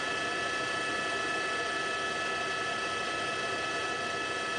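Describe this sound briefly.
Helicopter noise heard from on board: a steady, unchanging drone of engine and rotor with several constant high whining tones.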